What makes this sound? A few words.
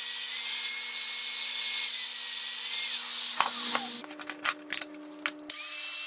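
domino joiner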